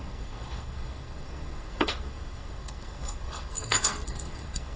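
Light metallic clicks and clinks of split-ring pliers, a small steel split ring and barrel swivels being handled while the ring is opened and fed onto the lure; a few scattered clicks, the loudest cluster near the end.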